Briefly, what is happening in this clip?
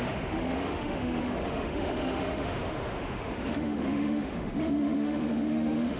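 Dirt bike engine running while being ridden, its pitch rising and falling over and over as the throttle is opened and closed, over a steady rushing noise.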